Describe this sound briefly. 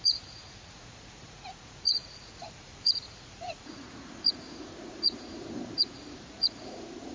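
Columbian ground squirrel giving a long series of short, high, sharp chirps.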